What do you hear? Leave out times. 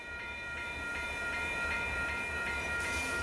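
Freight cars rolling close by with clattering wheels.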